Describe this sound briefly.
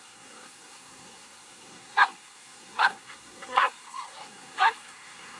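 Airedale Terrier puppies yapping in play.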